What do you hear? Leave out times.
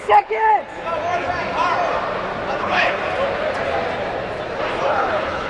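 Spectators shouting instructions and encouragement at a jiu-jitsu match over the steady chatter of a crowded arena.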